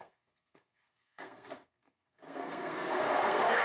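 Die-cast toy monster trucks rolling down a ramp and across the floor toward the camera. A few faint clicks come first, then, about halfway through, a rattling rolling noise that grows louder as the trucks approach.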